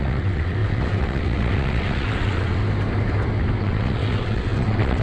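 Motorcycle riding along at a steady pace: a continuous low engine hum under an even rushing noise.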